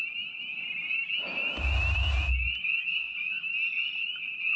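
A dense frog chorus, many high calls overlapping in one steady band. About one and a half seconds in, a short rush of noise with a low rumble cuts across it for about a second.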